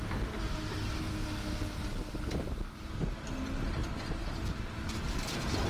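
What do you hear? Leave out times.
Komatsu PC220LC hydraulic excavator's diesel engine running under load, with a hydraulic whine that steps up and down in pitch. Chunks of broken concrete clatter and bang into a steel dump truck box several times.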